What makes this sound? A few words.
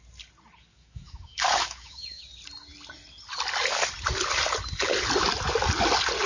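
water splashing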